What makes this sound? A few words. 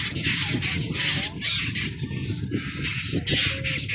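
bird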